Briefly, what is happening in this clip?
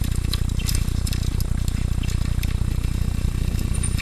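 Mountain bike riding along a dirt forest trail: a steady low rumble from the ride, with scattered small clicks and rattles from the bike.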